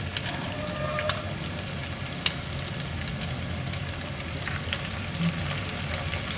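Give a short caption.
Maggi-noodle-coated vegetable manchurian balls deep-frying in hot oil in a kadhai: a steady sizzle with scattered crackling pops.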